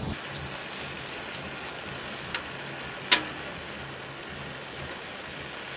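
Wood stove burning under a pot of spruce tea: a steady hiss with scattered small crackles, a sharper crack about two and a half seconds in and one loud pop about a second later.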